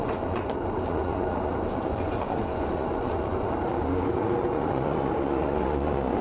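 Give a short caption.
Interior running sound of a DAF DB250LF double-decker bus with a 3-speed Voith gearbox: engine and driveline whine over road rumble.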